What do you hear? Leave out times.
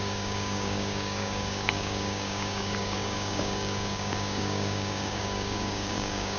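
Steady low electrical mains hum with a constant background hiss.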